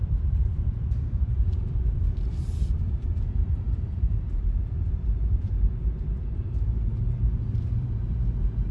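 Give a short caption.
MG Hector SUV driving along a road, a steady low rumble of road and engine noise.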